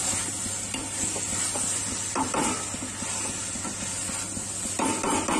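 Aloo gobi (potato and cauliflower) sizzling in a metal kadhai while a metal spatula stirs it, with the spatula scraping the pan a few times. The sizzle fades near the end.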